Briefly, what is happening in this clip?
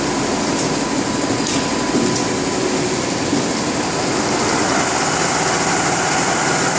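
Richpeace six-head automatic bridge-type sewing machine running, its heads stitching in a steady mechanical whir.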